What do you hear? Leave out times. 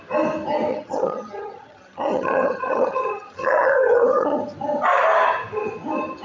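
Several dogs barking over and over in a shelter kennel, a near-continuous run of short barks with only brief pauses.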